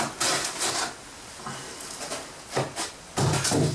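Plastic wrapping rustling and crinkling as a wrapped boat hull and foam packing are handled over a cardboard box, in irregular bursts with the loudest one near the end.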